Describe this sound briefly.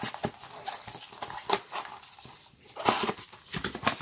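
Cardboard trading-card box being handled and opened by gloved hands: irregular scrapes, taps and short rustles of cardboard.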